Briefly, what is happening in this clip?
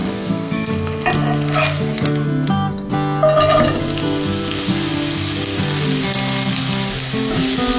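Oil sizzling in a non-stick frying pan.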